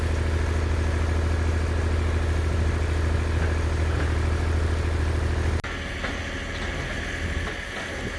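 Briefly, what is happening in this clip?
Micro piling drill rig's engine running steadily while its spiral auger drills pile holes, with scattered knocks and rattles. The sound changes abruptly several times.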